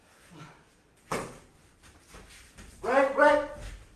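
A person's loud, drawn-out shout near the end, rising in pitch and then held, with a sharp hit or smack about a second earlier.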